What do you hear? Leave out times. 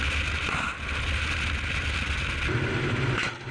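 Russian attack helicopters' turboshaft engines and rotors running, recorded close up from cameras mounted on the aircraft.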